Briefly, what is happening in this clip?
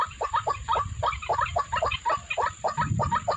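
White-breasted waterhen calls.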